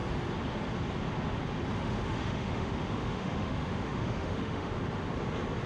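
Ocean surf washing against sea rocks, with seawater streaming off the rock face: a steady rush of water with wind on the microphone.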